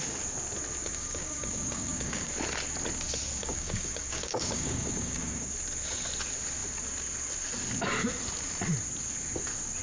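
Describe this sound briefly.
Steady high-pitched drone of forest insects, with a few scattered sharp snaps or clicks.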